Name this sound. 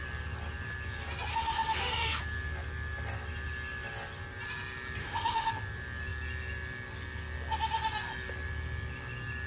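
goat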